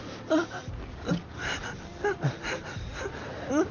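A man's voice moaning and gasping in a string of short, pitched cries ("ah… mm… ah…"), with breathy sounds between them. These are a character's cries during sex, driven to tears.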